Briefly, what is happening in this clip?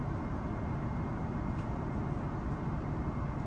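Steady roar inside the cabin of a Boeing 777-300ER airliner in flight, the mix of engine and airflow noise, with a faint high steady whine.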